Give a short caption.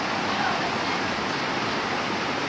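Steady rushing of rain and flowing floodwater.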